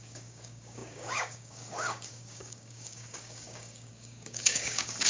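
Plastic water bottle crinkling and clicking as it is handled and set down on a hard tabletop, the crackles bunched near the end. Before that, two short squeaks that rise and fall in pitch, over a steady low hum.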